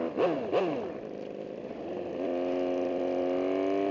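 Honda Magna V4 motorcycle engine heard from the rider's seat while riding, its pitch dropping and rising in the first second, then holding a steady note from about two and a half seconds in, with wind rush.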